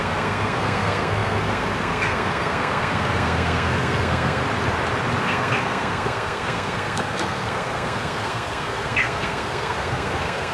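Steady rushing outdoor background noise with a low rumble, and a few short bird chirps about two, five and nine seconds in.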